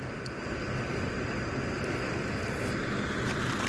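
Steady low rumble with a faint hum in it and no single event standing out, and a few faint ticks near the end.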